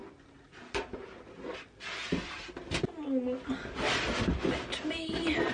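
Sheet vinyl flooring being handled and laid over underlay: a few sharp knocks in the first half, then a longer rustling, scraping sound as the sheet flexes and slides.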